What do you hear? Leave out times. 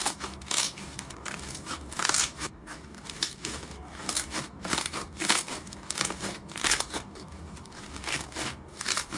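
Hands squeezing and stretching slime in a plastic tub, with quick, dense crackling clicks and pops as the slime is pressed.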